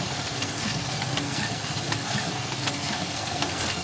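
A.B. Dick 385 tabletop offset press running: a steady mechanical whir and hiss with a regular run of light clicks from its moving parts.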